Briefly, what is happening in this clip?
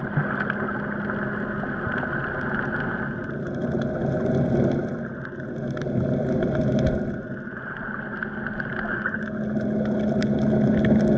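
Muffled underwater sound recorded through a camera housing.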